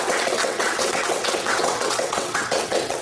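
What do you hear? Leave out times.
Applause.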